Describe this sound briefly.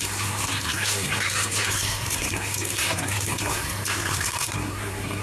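Boiling water poured in a steady stream into a stainless steel pot, splashing over sliced sweet potatoes and carrots as the pot fills.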